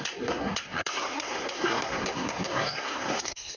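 Irregular sharp metallic knocks and clinks of tools on steel, several a second, over people talking, cutting off abruptly just before the end.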